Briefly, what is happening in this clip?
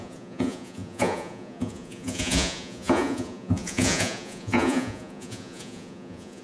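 Chef's knife cutting garlic cloves on a wooden cutting board.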